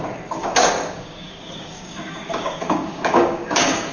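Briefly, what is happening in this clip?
Laminated kitchen cabinet door knocking and clacking against its cabinet as it is held in place and its hinges fitted. There are several sharp knocks.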